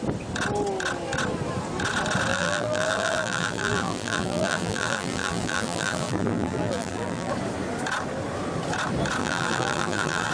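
Excited shouting and whooping from people on a boat watching a surfer ride a huge barreling wave, over a steady rush of wind and water. A rapid chattering pulse comes and goes in the background.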